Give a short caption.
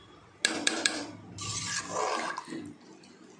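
Rice and coconut milk being stirred with a metal ladle in an aluminium pressure cooker.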